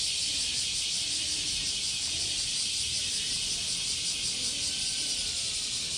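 Steady outdoor ambience: an even, high-pitched hiss over a low rumble, with no distinct events.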